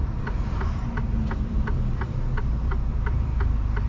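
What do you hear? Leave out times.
Mercedes-Benz Actros truck's diesel engine running, heard from inside the cab.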